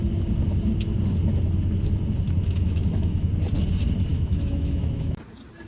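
Shuttle bus riding along, heard from inside the cabin: a steady low rumble of engine and road noise. It cuts off abruptly about five seconds in, leaving only faint, quiet hall ambience.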